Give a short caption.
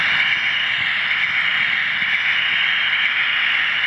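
OO gauge model locomotive running along the track, heard close up from the moving train: a steady whirr of the electric motor and gears with the wheels running on the rails.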